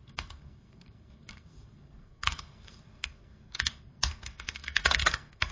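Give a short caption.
Typing on a computer keyboard: bursts of quick key clicks.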